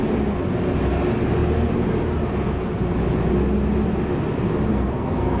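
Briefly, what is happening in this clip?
Cummins ISL9 diesel engine of a 2011 NABI 416.15 transit bus, heard from inside the cabin near the rear, running with a steady rumble.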